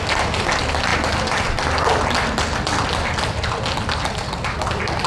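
Audience applauding, many scattered claps that thin out and fade near the end.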